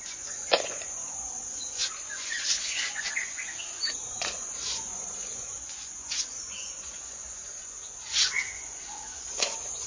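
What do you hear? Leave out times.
Red onions being cut against a fixed curved blade.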